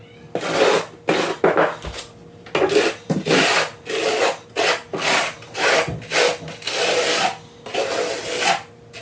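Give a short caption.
Trowel scraping mortar across a plywood subfloor in repeated short, uneven strokes as the mortar is spread and pressed flat with the trowel's flat side.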